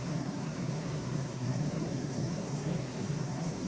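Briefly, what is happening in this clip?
A steady low mechanical hum with a faint hiss over it, unchanging throughout, with no distinct events.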